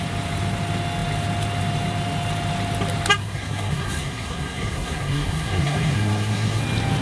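Street traffic and idling engine rumble with a steady high-pitched tone running through it, and one sharp click about three seconds in.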